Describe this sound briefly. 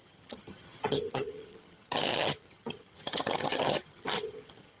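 A deck of tarot cards being shuffled by hand: two spells of rustling shuffles, with sharp taps and clicks of the cards between them.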